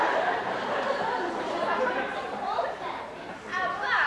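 Audience laughter dying away into murmured chatter, with a voice starting to speak near the end.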